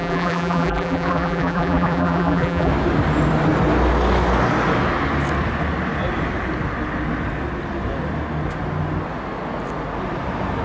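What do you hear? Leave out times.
Street traffic: cars passing on the road.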